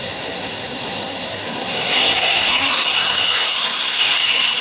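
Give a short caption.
Parkside PMNF 1500 A1 wall chaser with twin diamond blades: the motor spins up to a steady whine.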